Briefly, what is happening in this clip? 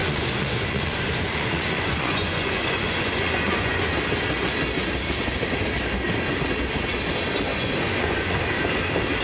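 Cars of a mixed freight train rolling past at speed: a steady clatter of steel wheels on the rails, with the clickety-clack of wheels crossing rail joints.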